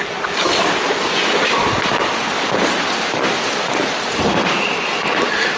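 Footsteps and handling noise from a handheld camera being moved: faint scuffs and rustles with a few light, sharp clicks scattered through.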